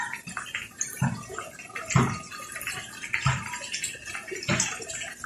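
Chorizo sausages frying in oil in an aluminium wok: a steady sizzle broken by irregular pops of spattering fat about once a second.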